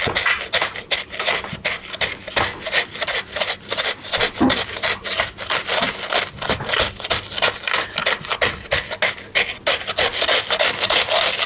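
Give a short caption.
Sand being rubbed and pressed into the partly frozen surface of a sand track sample: quick, repeated gritty scraping strokes, working the grains against each other to warm and soften the frozen crust.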